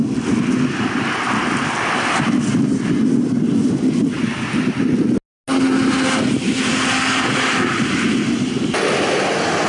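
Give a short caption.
Airliner engines running, mixed with wind buffeting the microphone and the hiss of heavy rain, as a steady loud noise.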